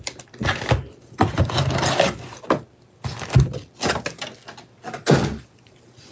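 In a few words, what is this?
plastic wrapper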